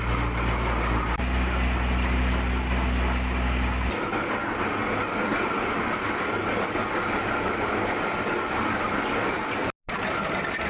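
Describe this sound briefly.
Heavy machinery running steadily: the motor-driven clay rollers of a wire-cut brick-making machine and a JCB 3DX backhoe loader's diesel engine.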